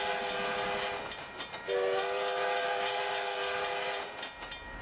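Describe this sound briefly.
A train horn sounds two long blasts in quick succession.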